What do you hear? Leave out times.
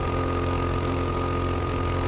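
Mini bike's small engine pulling steadily at speed.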